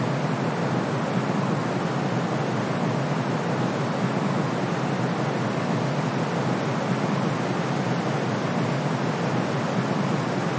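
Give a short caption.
Steady brown noise mixed with white noise: an even, deep rushing sound with a fainter hiss on top.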